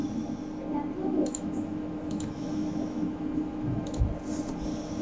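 Computer mouse clicking several times, separate sharp clicks spread a second or so apart, over a steady low hum, with one dull thump about four seconds in.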